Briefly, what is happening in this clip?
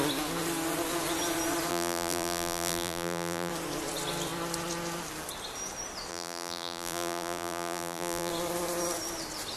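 Bees buzzing in a steady low hum.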